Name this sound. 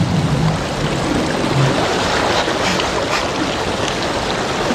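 river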